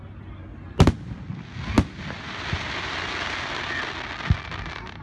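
Aerial fireworks display: two sharp shell bursts about a second apart, then a steady hiss for about three seconds, with a weaker bang near the end.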